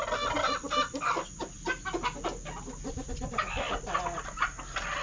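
Chickens clucking, many short calls close together, while they feed.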